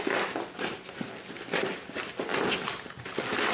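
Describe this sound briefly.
Packaging rustling and crinkling in irregular handfuls as a shipping package is handled and opened by hand.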